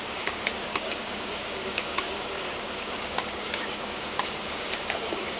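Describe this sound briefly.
A long knife knocking on a wooden log chopping block as a seer fish (surmai) is cut into steaks: about a dozen sharp, irregularly spaced knocks over a steady background hiss.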